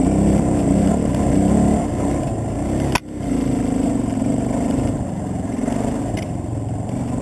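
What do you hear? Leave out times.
Dirt bike engine revving up and down in repeated surges as the throttle is rolled on and off along the trail.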